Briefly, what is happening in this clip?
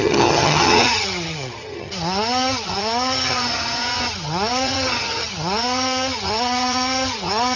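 Petrol chainsaw cutting through a thick hardwood log.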